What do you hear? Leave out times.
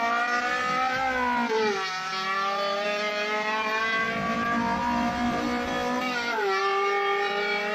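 A person's voice imitating a Honda Civic EG6 engine accelerating through the gears.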